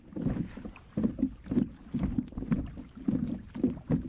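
Choppy water slapping against the hull of a small kayak in irregular low thuds, two or three a second, with wind buffeting the microphone.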